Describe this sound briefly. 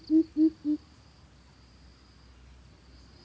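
Greater coucal calling.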